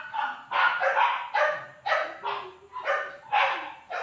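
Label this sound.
dog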